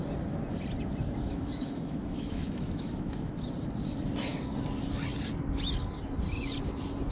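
Steady wind rumble on the microphone, with scattered short, high bird chirps in the second half.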